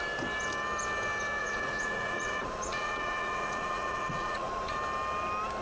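Steady high-pitched whine from an electrofishing unit (a PDC 8 FET shocker): several tones held together, breaking off and shifting a little in pitch a few times, with faint short chirps above them.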